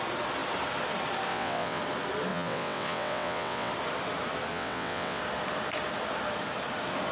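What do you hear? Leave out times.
Vacuum cleaner running steadily over carpet.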